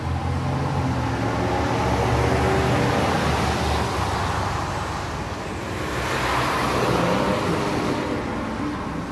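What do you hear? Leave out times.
Road traffic passing by.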